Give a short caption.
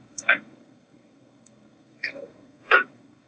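A stylus tapping on a tablet screen during handwriting.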